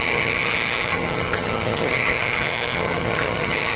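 Corded electric hair clippers humming faintly as they shave a head close to the scalp, with three rasping passes through the short hair, each about a second long.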